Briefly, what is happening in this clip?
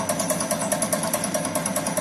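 A corn tube snack extruder (DSC-3500) running steadily on corn grits: a mechanical hum with a fast, even pulsing.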